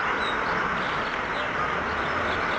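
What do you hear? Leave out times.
Steady outdoor background hiss with faint birds chirping now and then.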